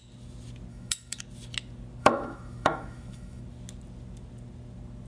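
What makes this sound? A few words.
cable stripper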